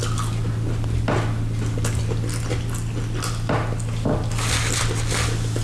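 Close-miked eating sounds: chewing and biting on fried chicken, with a few soft clicks and light rustles. A steady low electrical hum runs underneath.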